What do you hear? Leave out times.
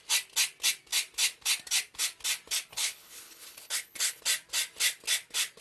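Hand sanding with a folded sheet of sandpaper.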